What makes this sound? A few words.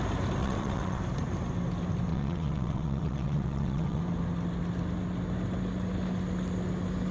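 truck engine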